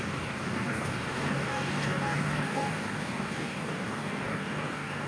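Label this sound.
truck engine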